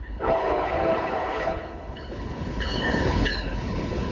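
Norfolk Southern diesel freight locomotive blowing its air horn for a grade crossing as it approaches: one long blast about half a second in, then a shorter, higher tone around three seconds, over the steady low rumble of the engine and train.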